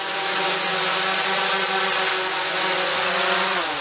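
DJI Mavic 2 quadcopter hovering, its propellers giving a loud, steady whine at an even pitch.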